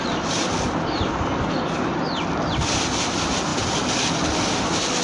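Hands scooping chopped ginger and garlic off a steel tray into a plastic bag, the bag crinkling more in the second half, over a steady hiss of background noise.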